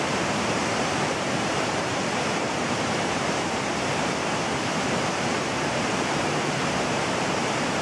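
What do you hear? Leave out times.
Steady rush of a fast river's whitewater, with no change in loudness and no distinct events.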